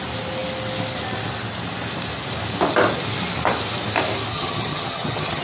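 Onion-tomato paste sizzling in hot oil in a kadhai as it is stirred with a wooden spatula, which knocks against the pan three times about three to four seconds in.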